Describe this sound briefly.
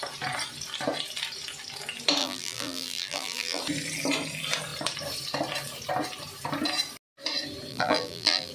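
Hot oil sizzling in a steel kadhai as chopped garlic and ginger fry, with a metal spatula clinking and scraping against the pan as it stirs.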